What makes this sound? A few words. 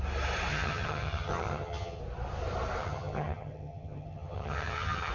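breathing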